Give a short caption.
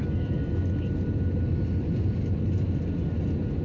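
Steady cabin noise of an Airbus A320-family jet on final approach with flaps extended: the low rumble of engines and airflow heard inside the cabin over the wing.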